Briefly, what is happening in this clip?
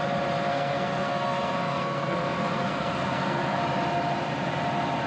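John Deere 8R-series tractor's diesel engine running under load as it pulls a wide corn planter past, with a steady whine over the engine and the planter's rattle.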